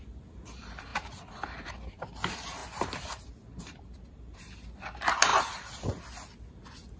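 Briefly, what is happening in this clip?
Hardcover picture book being handled: pages turned and the plastic-covered jacket rustling and crinkling as the book is closed and flipped over, in three bouts of crackly rustling.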